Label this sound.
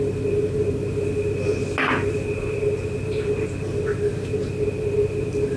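handling noise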